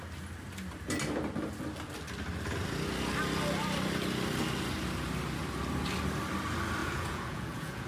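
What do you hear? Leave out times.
Small motor scooter engine running and getting louder as it pulls away, with people talking over it and a couple of sharp clicks.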